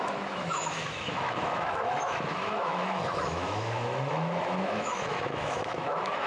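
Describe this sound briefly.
Rally-prepared Mitsubishi Lancer Evolution's turbocharged four-cylinder revving hard, its pitch climbing and dropping several times as it is driven through tight turns, with tyres skidding on the dusty tarmac and scattered sharp cracks.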